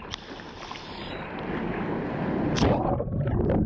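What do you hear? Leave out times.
Sea water splashing and rushing right against a GoPro on a bodyboard as the rider paddles through whitewater.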